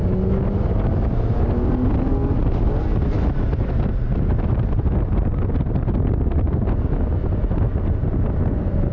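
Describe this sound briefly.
Morgan Super 3's three-cylinder engine running on the move, its pitch rising a few times as it pulls, under heavy wind buffeting on the microphone in the open cockpit.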